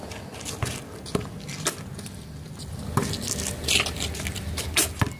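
A basketball bouncing and being caught on an outdoor asphalt court, with players' shoes scuffing: scattered sharp thumps about a second apart, the loudest near the end.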